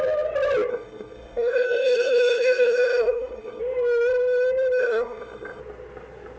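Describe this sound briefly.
Recorded humpback whale bubble-net feeding call played back loud.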